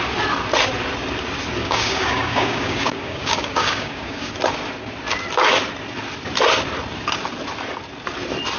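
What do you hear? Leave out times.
Hands crumbling and sifting dry, dusty cement chunks: a steady gritty rustle dotted with small crunches.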